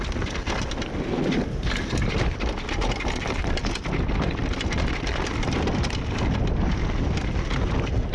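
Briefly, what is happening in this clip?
A mountain bike riding down a rough dirt trail: wind rushing over the bike-mounted camera's microphone, with tyres rolling over dirt and the bike clattering and rattling over bumps.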